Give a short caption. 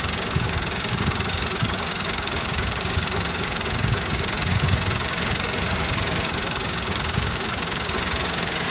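Tractor diesel engine running steadily at idle while the tractor stands with its tipping trolley raised.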